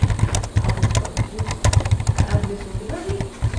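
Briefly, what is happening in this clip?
Typing on a computer keyboard.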